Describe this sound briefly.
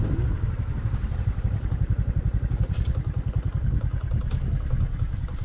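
Motor scooter riding along at a steady speed: a low rumble of engine and wind on the microphone, fluttering rapidly and unevenly.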